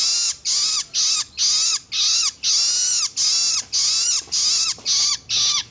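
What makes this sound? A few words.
shrike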